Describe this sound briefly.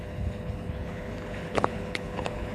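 Low rumble of an approaching GWR Intercity Express Train building slowly under a steady hum.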